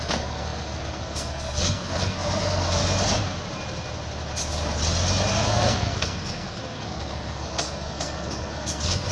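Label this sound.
wood chipper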